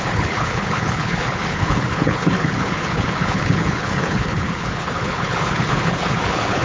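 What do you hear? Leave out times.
Heavy rain on a moving car and tyre noise on the wet road, heard from inside the cabin.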